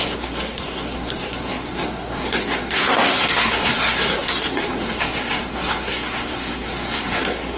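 Rustling and scraping of a self-adhesive sandpaper strip being pressed and rubbed down onto a wooden table saw sled with a wooden block, with light clicks and a louder scrape about three seconds in.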